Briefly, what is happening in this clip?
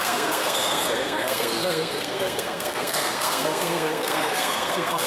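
Badminton hall ambience: a constant hubbub of voices from players around the courts, broken by sharp racket hits on the shuttlecock and brief high squeaks of court shoes.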